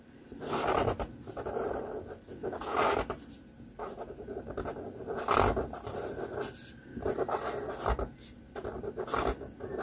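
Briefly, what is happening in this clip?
Felt-tip marker scraping across paper as cursive letters are written, in a string of short strokes with brief pauses where the pen lifts.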